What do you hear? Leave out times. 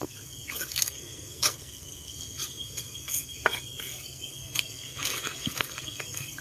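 Kitchen knife chopping mustard greens on a thick wooden chopping block: irregular quick knocks as the blade cuts through leaves and stalks into the wood.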